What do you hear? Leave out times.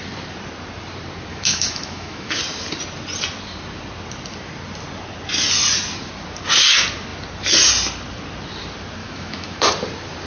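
Plastic mayonnaise squeeze bottle squirting and sputtering air through its nozzle in several short hissing spurts.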